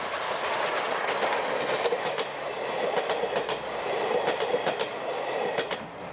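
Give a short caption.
Steam-hauled passenger train running past, its wheels clacking over rail joints over a steady rush of running noise.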